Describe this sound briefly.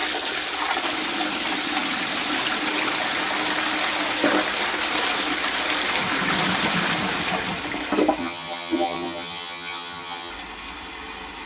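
Post-1945 STOM Cardiff 146 cast-iron high-level cistern flushing down its flushpipe into the pan.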